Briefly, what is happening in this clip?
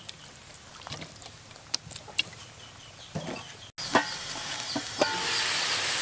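Scattered short knocks and clatter of a large metal cooking pot being handled, with chickens clucking in the background.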